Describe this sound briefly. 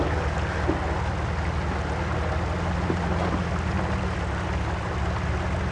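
Jeep Wrangler engine running at low revs as it crawls over rocks, a steady low rumble under a continuous rushing hiss.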